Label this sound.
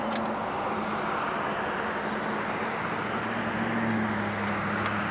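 background noise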